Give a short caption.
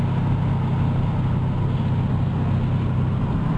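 2007 Subaru STi's turbocharged flat-four running through a Borla Hush exhaust, heard from inside the car under acceleration.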